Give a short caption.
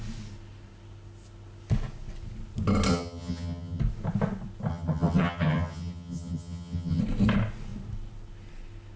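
Small metal tools and parts clinking and clattering as they are handled and set down on a workbench.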